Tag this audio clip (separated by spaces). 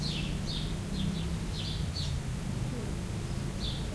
Ambience Garden Village